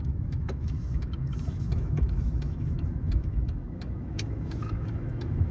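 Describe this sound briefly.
Steady low road and engine rumble of a moving car heard from inside its cabin, with scattered sharp clicks and small rattles throughout.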